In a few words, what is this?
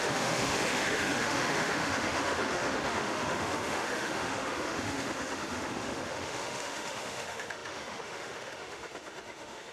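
train horn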